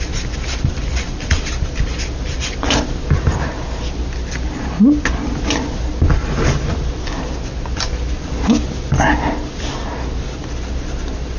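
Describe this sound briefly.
Light clicks and taps of laser-cut plywood model parts as a wheel and its hub pin are pressed onto the axle of a wooden model cannon, with a few short wordless hums or murmurs in between.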